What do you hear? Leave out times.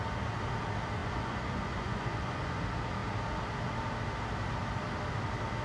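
Steady, loud drone of olive oil mill machinery running, with a few steady whining tones over it.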